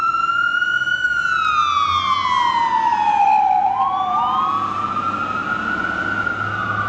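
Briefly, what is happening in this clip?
Fire truck siren sounding on an emergency run: a slow wail rising and falling several times, with overlapping sweeps.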